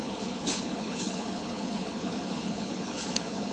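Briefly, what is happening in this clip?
Steady running rumble of a commuter train in motion, heard from inside a passenger car, with a couple of faint clicks.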